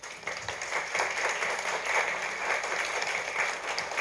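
Audience applauding: many hands clapping together, swelling within the first second and then holding steady.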